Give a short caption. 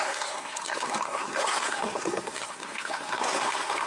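Kayak paddle strokes: a double-bladed paddle dipping and pulling through lake water, with irregular splashes and drips.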